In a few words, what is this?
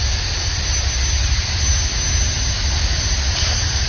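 cicadas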